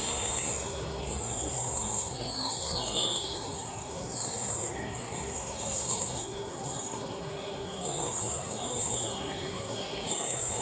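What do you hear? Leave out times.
Small birds chirping and twittering in many short, quick calls throughout, over a steady low background noise.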